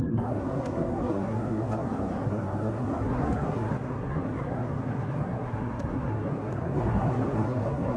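Steady jet airliner cabin noise: the rush of engines and airflow heard from inside the passenger cabin, its level shifting slightly a few times.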